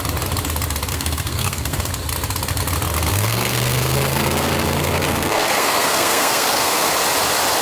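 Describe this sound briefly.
Drag-race Mustang's V8 run hard on a hub dyno.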